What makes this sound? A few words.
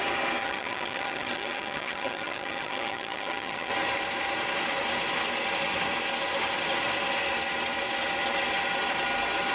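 lathe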